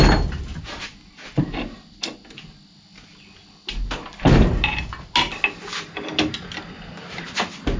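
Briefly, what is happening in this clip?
Irregular knocks, clunks and clicks of hand tools, a wrench and a ratchet, working on a Yamaha Wave Blaster jet ski's two-stroke engine.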